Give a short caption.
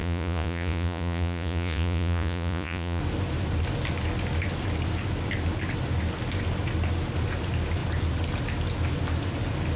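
Several cats chewing and licking wet food from a shared platter: scattered small wet clicks and smacks over a steady low hum.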